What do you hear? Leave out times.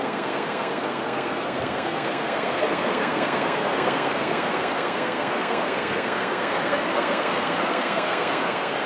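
Ocean surf washing onto the beach, a steady wash of noise.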